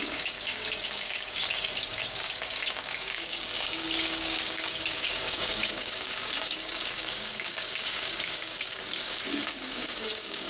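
Hot oil sizzling and crackling in an aluminium kadai as bay leaves and green chillies fry, with sliced onions tipped into the oil partway through to fry along with them.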